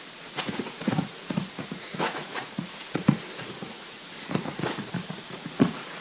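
Soft, irregular thumps and scuffs of a kitten pouncing and scrabbling on a quilted blanket as it wrestles with a hand, with a couple of sharper taps among them.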